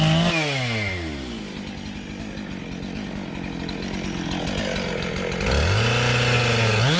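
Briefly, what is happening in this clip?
A small handheld two-stroke power tool engine idling.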